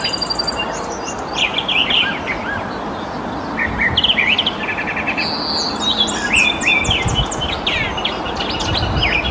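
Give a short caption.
Several wild songbirds singing and chirping, with short trills and calls overlapping one another throughout.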